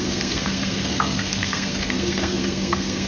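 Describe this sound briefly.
Chicken thigh pieces frying in hot oil: a steady sizzle with scattered small crackles and pops over a steady low hum.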